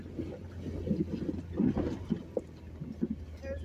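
2014 Jeep Wrangler Unlimited's 3.6-litre V6 running low and steady as it crawls up a rutted hill. Scattered knocks and thumps from the Jeep and its tyres on the rough ground fall through the middle of it.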